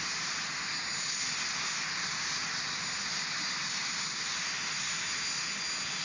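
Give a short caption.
Turbomeca Astazou XIVH turboshaft engine of a Gazelle SA342J helicopter running on the ground, freshly compressor-washed, with a steady high-pitched turbine whine over a loud hiss.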